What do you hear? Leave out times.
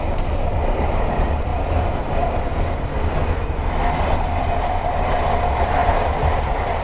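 Running noise heard from inside a MARTA rapid-transit railcar in motion: a steady, loud low rumble of wheels on the track.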